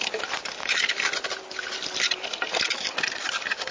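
Cloth towel rubbing and wiping across a car's bare painted-steel floor pan, mopping up standing water: a run of soft, irregular scuffing strokes.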